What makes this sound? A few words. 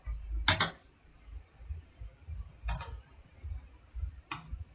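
computer mouse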